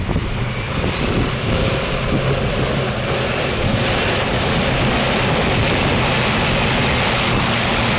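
Jeep Cherokee engine running hard under load as the truck churns through deep mud, with its tyres throwing mud.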